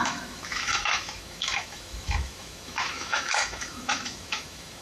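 Light, irregular clicks and taps of 3D-printed plastic pistol parts being handled and fitted together during reassembly.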